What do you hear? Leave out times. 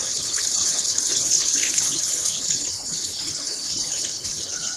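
Water running and splashing from a pipe into a freshly dug pond pit, over a steady high drone of insects. A few short knocks from pipes being handled.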